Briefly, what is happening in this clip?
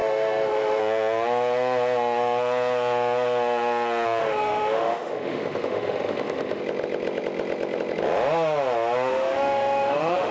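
Modified Stihl MS661 two-stroke chainsaw running at full throttle in a chainsaw mill, ripping a log lengthwise into a slab, its pitch wavering as it loads in the cut.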